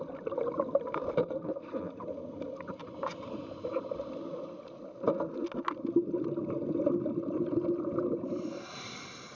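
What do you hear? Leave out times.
Underwater sound through a dive camera's housing: a scuba diver's exhaled bubbles gurgling in bursts.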